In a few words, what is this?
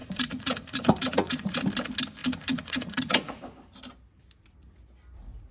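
ratchet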